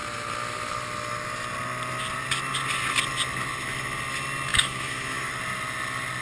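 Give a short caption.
Snowmobile engine running at a steady trail pace, heard from the rider's own machine.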